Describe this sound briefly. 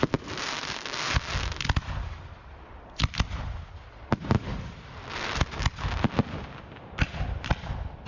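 Aerial fireworks display: waves of dense crackle and hiss cut by many sharp bangs.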